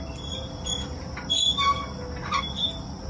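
Metal playground swings and outdoor exercise machines squeaking at their pivots as they move, short high squeals at irregular intervals over a steady low rumble.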